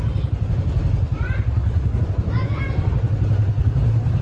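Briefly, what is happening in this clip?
Motorcycle engine running steadily at low speed, a low hum, with voices heard now and then over it.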